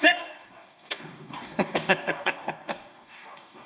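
A dog's paws thudding up wooden stairs in a quick, even run of about seven steps, after a single knock about a second in.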